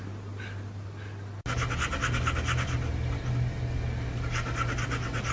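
Golden retriever panting fast and evenly, several breaths a second, starting about two seconds in, with a short pause partway through.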